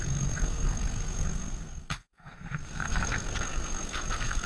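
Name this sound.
footsteps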